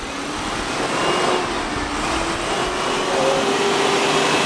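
Off-road 4x4's engine working under load: its revs climb over the first few seconds, then hold high and steady, over a broad rush of noise.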